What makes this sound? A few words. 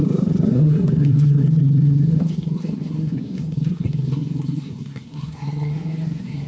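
water pump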